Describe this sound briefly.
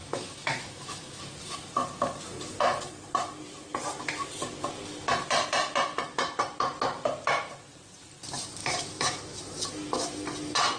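Wooden spatula scraping and tapping a nonstick pan in quick runs of strokes while beaten eggs sizzle in oil as they are scrambled.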